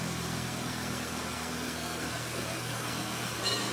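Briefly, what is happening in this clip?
VW T4 van engine idling steadily.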